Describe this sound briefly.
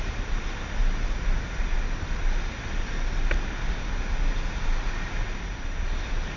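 Wind buffeting the microphone outdoors, heard as a low, uneven rumble that swells and fades.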